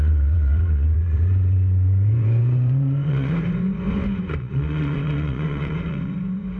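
Motorcycle engine accelerating, its pitch climbing steadily for about four seconds, dipping briefly at a gear shift, then holding steady before fading out near the end.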